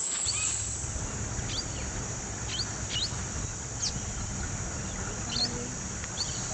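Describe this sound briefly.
Tropical forest ambience: a steady, high-pitched insect drone runs throughout.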